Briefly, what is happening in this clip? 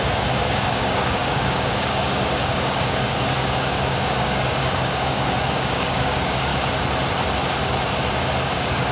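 Bizon Rekord Z058 combine harvester working in standing grain: its diesel engine and threshing machinery make a loud, steady drone under load.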